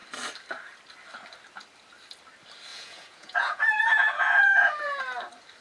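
A rooster crows once, a call of about two seconds that falls in pitch at its end, over faint clicks of children eating by hand from metal plates.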